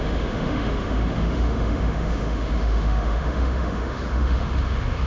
Parking de l'école, Chindrieux, France - Midi en été
Sur le parking de l'école de Chindrieux par une belle journée d'été, sonnerie du clocher, quelques criquets et oiseaux, le bruit de la circulation sur la RD 991 qui traverse le village.
France métropolitaine, France, 1 August 2022, 12:00